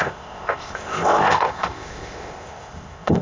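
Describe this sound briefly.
Handling noise while fitting the limbs of a takedown recurve bow: scattered clicks and knocks of the limb, riser and a metal Allen wrench.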